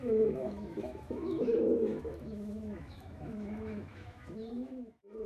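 Male domestic pigeon cooing repeatedly: a series of low coos, each rising and falling, as he circles in courtship display. The sound cuts out briefly near the end.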